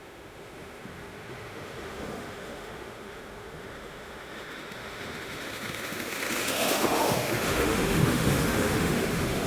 Ars-en-Ré, France - Waves wheeling
On a pier, it's a strong high tide. Big waves are rolling and wheeling along the jetty.
20 May 2018